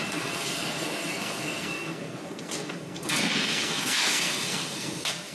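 Semi-automatic washing-powder packing machine filling a plastic bag: a steady hiss of granules pouring with a faint thin whine for about two seconds. Then comes loud rustling of the heavy plastic bag as the filled bag is handled, and a single sharp click near the end.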